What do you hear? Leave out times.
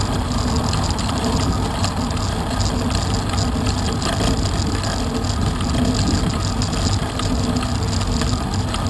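Road bike riding along a lane, heard from a bike-mounted camera: steady wind rumble on the microphone mixed with tyre noise on rough tarmac.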